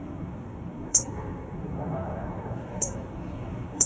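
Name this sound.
northern cardinal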